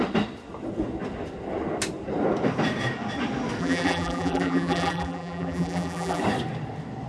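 E233-series electric train rolling into a station, heard from inside the front car. Its wheels clack over rail joints and points several times over a steady running rumble.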